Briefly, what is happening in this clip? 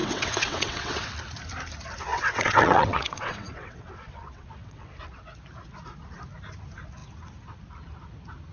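Several dogs splashing as they run and swim in shallow pond water, with occasional barks.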